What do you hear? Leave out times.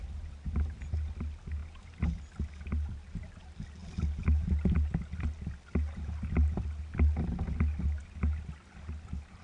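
Wind buffeting the microphone in gusts, with small waves slapping and splashing against a kayak's hull as it sails slowly.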